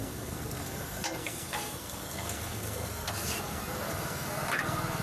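Metal spatula scraping and spreading potato masala over a dosa on a hot flat iron griddle, with the dosa sizzling steadily underneath. Several sharp scrapes of the spatula on the griddle stand out.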